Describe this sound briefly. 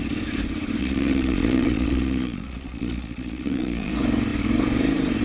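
KTM 990 Adventure's V-twin engine running at low speed, the throttle opening and closing as the bike climbs a loose rocky trail.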